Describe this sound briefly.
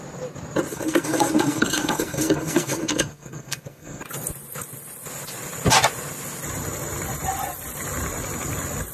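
A ladle stirring and scraping in a large aluminium pot of sautéing rice and spices.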